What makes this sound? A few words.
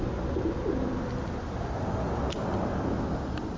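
pigeon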